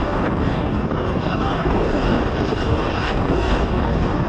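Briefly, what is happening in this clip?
Steady loud wind rush on the microphone and road noise from a Surron Ultra Bee electric dirt bike coasting downhill at speed, freewheeling with its regenerative braking set to zero.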